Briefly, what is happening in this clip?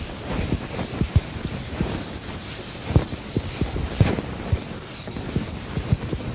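Chalk being worked on a chalkboard: irregular scratchy strokes with sharp taps as the chalk meets the board.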